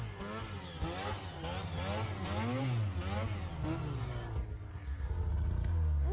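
Arctic Cat Catalyst snowmobile's two-stroke engine revving up and down over and over in quick throttle blips.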